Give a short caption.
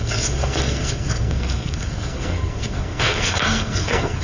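Paper and cardboard being handled.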